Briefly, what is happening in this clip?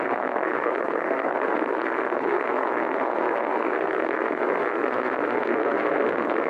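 AM radio static and hiss from a weak, distant station.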